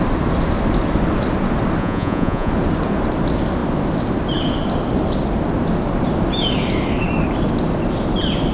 Soundscapes > Nature
morning birds-sweet springs-11.29.25
Birds of a wide variety of species greet the day in a grove of Eucalyptus globulus trees along the bay in Los Osos, California.
birds, birdsong, field-recording